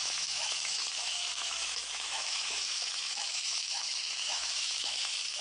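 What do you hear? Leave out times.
Barracuda pieces frying in regular cooking oil in an aluminium pan.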